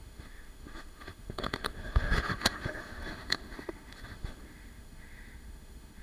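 Dirt bike engine running at low revs as the bike comes slowly closer, with a cluster of sharp clicks and knocks about one and a half to three and a half seconds in, the loudest about two and a half seconds in.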